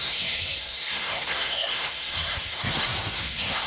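Gravity-feed compressed-air spray gun hissing steadily as it sprays air-dry enamel paint.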